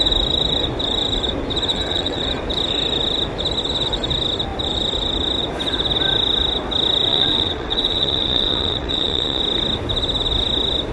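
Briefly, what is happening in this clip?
A cricket singing at night.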